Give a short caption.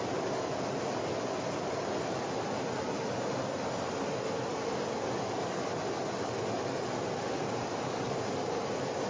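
Rapids of a rocky mountain creek: white water rushing and splashing over boulders and rock ledges in a steady, unbroken rush.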